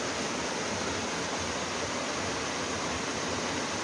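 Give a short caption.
Small mountain-stream cascade pouring over a rock ledge into a pool.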